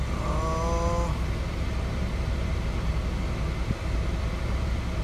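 PACCAR MX13 inline-six diesel of a 2015 Kenworth T680 idling steadily, heard from inside the cab as an even, low rumble.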